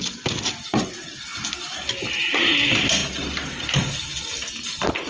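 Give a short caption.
Steel spoon stirring and scraping a thick masala paste in a stainless-steel bowl, with repeated clinks of metal on metal.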